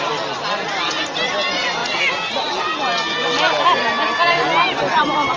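Crowd chatter: many voices of spectators and players talking over one another at once. A held high tone sounds for about two seconds from around two and a half seconds in.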